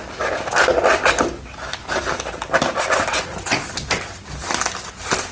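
Hands handling a small white box and its insert: light rustling, scraping and soft taps in scattered bursts, the busiest about half a second in, with more around two and a half and four and a half seconds in.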